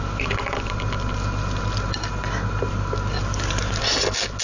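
Shell of a large marinated black tiger prawn being pulled apart by hand: scattered small crackles and wet squishes, then a louder burst about four seconds in as the prawn is bitten.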